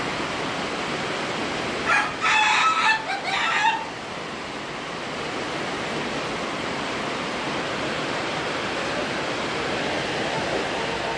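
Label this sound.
rooster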